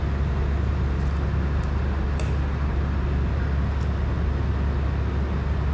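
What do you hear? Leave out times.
A steady low hum with occasional faint clicks and small taps as parts of a drone are handled.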